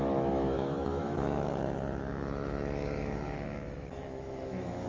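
Motorcycle engines running as a group of sport bikes rides past, their pitch sliding as they go by, with a brief dip in loudness near the end.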